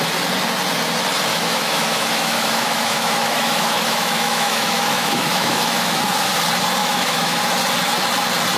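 Scania truck's diesel engine running at a steady, unchanging speed, with a thin steady whine over the engine note.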